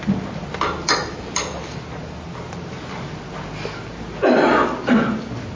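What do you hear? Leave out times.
A few light clinks of a small vessel against a ceramic water jar.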